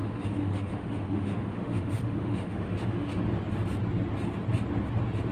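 Pen scratching faintly on notebook paper in short, irregular strokes as handwriting is written, over a low steady hum.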